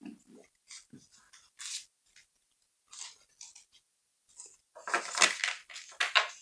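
Tarot cards sliding and rustling faintly against a cloth-covered table as they are handled, then from about five seconds in a quick run of papery flicks and rustles as a deck is shuffled by hand.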